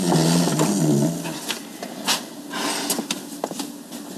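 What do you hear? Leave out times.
A sleeping person snoring.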